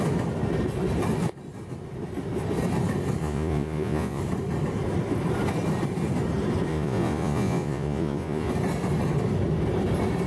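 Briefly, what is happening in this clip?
Freight cars of a passing mixed freight train rolling by close at hand: a steady heavy rumble of wheels on rail with repeated clicking over the rail joints.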